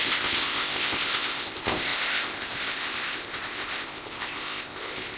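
Plastic wrap and thin plastic gloves crinkling steadily as the wrap is rolled around a wet, dye-soaked cotton yarn skein, with a sharper crackle about two seconds in.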